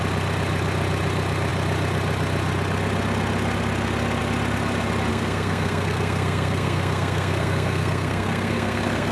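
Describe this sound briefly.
1955 Farmall Cub's four-cylinder flathead engine idling steadily on its first run after being swapped into the tractor.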